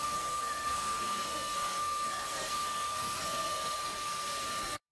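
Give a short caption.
CNC router spindle running with a steady high whine while its bit carves a cherry-wood chess piece on the final back-side pass.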